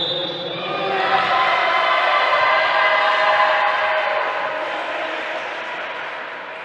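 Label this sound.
crowd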